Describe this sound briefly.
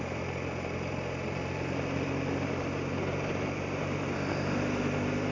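BMW motorcycle engine running steadily while riding, heard from the rider's seat with wind and road rush over it.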